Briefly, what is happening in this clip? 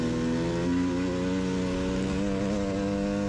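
Enduro dirt bike engine running at a steady throttle.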